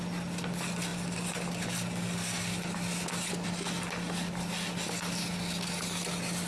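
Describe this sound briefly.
Creased origami paper being picked up and handled: scattered soft crinkles and light taps of paper, over a steady low hum.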